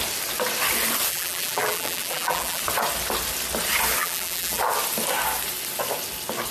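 A spatula stirring a thick ground coriander-and-coconut paste frying with onions in an oiled non-stick pan: a steady sizzle under irregular scraping strokes.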